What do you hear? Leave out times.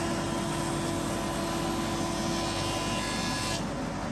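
Woodworking machines cutting a hardwood board.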